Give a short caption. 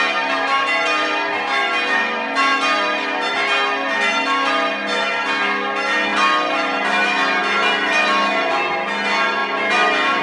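Swinging church bells of St. Stephan pealing together, heard close up beside the big Stephanus bell in the bell chamber: a steady run of overlapping strikes, each ringing on in deep, sustained tones. The recording is damped, so the ring comes through somewhat muffled.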